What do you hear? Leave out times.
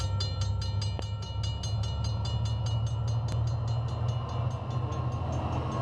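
A freight train passing close by, led by DFB and DFT class diesel-electric locomotives.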